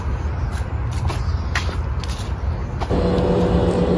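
Low outdoor rumble with a few light ticks, as of walking; about three seconds in, a steady droning hum of a passing train sets in and holds.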